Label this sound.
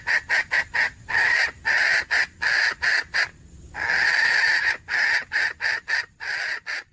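junglefowl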